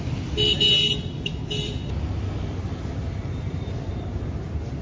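A vehicle horn honks twice: a longer honk about half a second in and a short one near two seconds, over a steady low rumble of street traffic.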